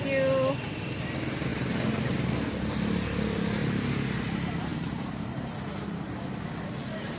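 A motorcycle engine running close by, a steady low hum that is strongest in the middle, with snatches of voices at the start and near the end.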